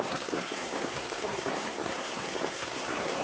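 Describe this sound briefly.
Many fireworks going off at once: a dense, unbroken rattle of bangs and crackles, with rocket trails rising through the smoke.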